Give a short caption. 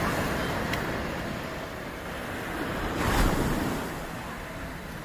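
Small waves breaking and washing up a beach.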